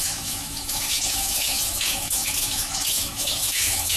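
Tap water running onto long hair and splashing, the splashing surging and easing unevenly as hands rub and squeeze the hair to rinse out henna.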